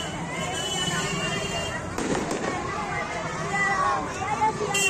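Firecrackers going off over the chatter of a street crowd: a sharp bang about two seconds in, a second crack right after it, and two more quick cracks near the end.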